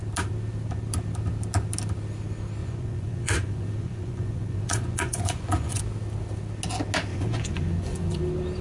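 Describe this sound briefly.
Small metallic clicks and ticks, irregular, from a hook pick working the pin stack of an ASSA Guideline lock cylinder under a tension tool.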